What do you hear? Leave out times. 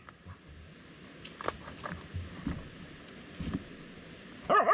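Hunting dog barking and yelping in short bursts.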